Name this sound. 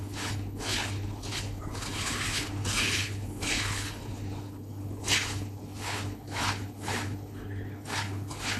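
stirring food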